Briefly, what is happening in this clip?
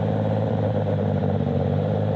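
Engine of a Case IH light super stock pulling tractor running loud and steady at one pitch as it pulls the sled down the track.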